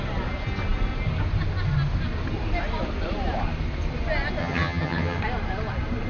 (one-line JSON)
{"title": "湯圍溝溫泉公園, Jiaosi Township - Hot Springs Park", "date": "2014-07-21 19:12:00", "description": "Walking through the park in Hot Springs\nSony PCM D50+ Soundman OKM II", "latitude": "24.83", "longitude": "121.77", "altitude": "15", "timezone": "Asia/Taipei"}